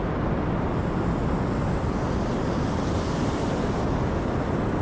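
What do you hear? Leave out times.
Wind buffeting the microphone over the steady wash of surf on a beach.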